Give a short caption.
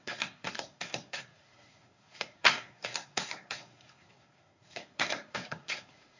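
A deck of tarot cards being shuffled by hand.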